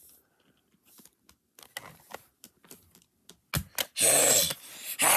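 Plastic animal figurines clicking and tapping against each other, with two sharp knocks just before four seconds in. Then two loud growling noises made with a person's voice for the animals' fight.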